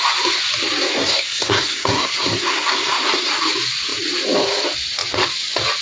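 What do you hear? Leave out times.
Garlic paste sizzling in hot oil in a kadai, stirred with a metal slotted spatula that scrapes and taps against the pan throughout. It is the first stage of the samosa filling, the garlic frying lightly until fragrant.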